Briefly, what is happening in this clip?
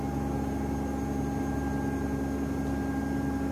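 Samsung WW10H9600EW front-loading washing machine spinning at high speed.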